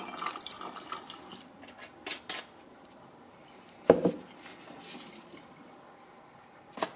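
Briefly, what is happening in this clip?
Small household handling sounds: scattered clicks, knocks and light clinks, with a few short rustling or swishing noises in between.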